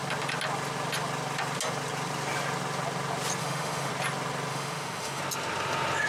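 Sharp metallic clicks and taps of a socket being worked on a lower ball joint's castle nut, several in the first two seconds and a few sparser ones later, over a steady low machine hum.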